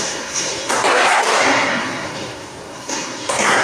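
Table tennis rally: the celluloid ball clicking off rubber bats and the table in a string of quick, sharp hits, the loudest just after a second in, with the hall echoing after them.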